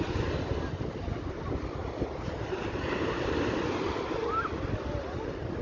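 Small surf breaking and washing up a sandy shore, with wind buffeting the microphone and faint scattered voices of people on the beach.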